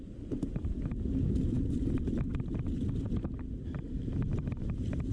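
Wind buffeting the camera microphone of a moving mountain bike rider, a steady low rumble, with frequent sharp clicks and rattles from the bike running over rough trail.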